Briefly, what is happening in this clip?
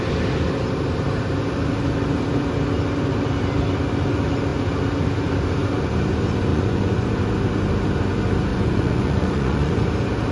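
Diesel engine of a SANY SY240C crawler excavator running steadily while it works its boom and bucket.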